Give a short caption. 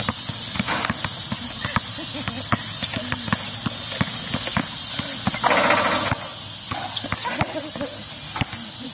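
A basketball bouncing again and again on an outdoor hard court as it is dribbled, over a steady background hiss.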